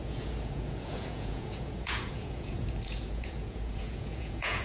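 A large altar host being broken by hand at the fraction rite of the Mass: a few crisp, dry snaps, one about two seconds in, two smaller ones around three seconds, and the loudest near the end.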